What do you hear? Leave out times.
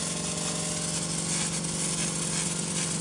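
Hopper spray gun blasting sand-texture paint with a continuous hiss of compressed air, over the steady hum of the air compressor running.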